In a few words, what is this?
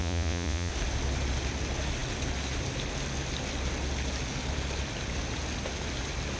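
pond aerator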